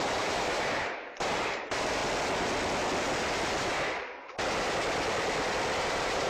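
Celebratory automatic gunfire: long bursts of rapid shots, very loud, broken by brief pauses about a second in, near two seconds and past four seconds.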